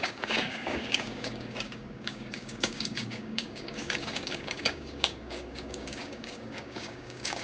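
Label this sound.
plastic packaging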